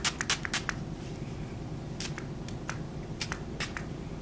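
Pixi Vitamin Wake Up Mist pump-spray bottle spritzed onto the face in short sprays: a quick run of them in the first second, then a few more spaced a second or so apart.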